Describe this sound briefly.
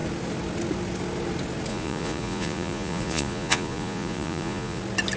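Steady low background hum with a few light clicks and taps from handling thin raw potato slices and dishes.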